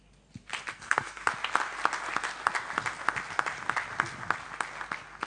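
Audience applauding, a dense patter of many hands clapping that starts about half a second in and thins out near the end.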